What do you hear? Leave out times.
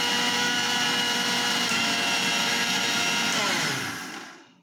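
Electric mixer grinder (mixie) running, grinding dry-roasted rice to a fine powder in its steel dry jar.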